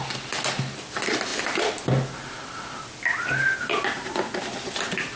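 Clicks and knocks of a small glass bottle being handled and opened. About halfway through, liquor is poured into a small shot glass, with a brief gliding tone as it runs in, and a few more glass clicks follow near the end.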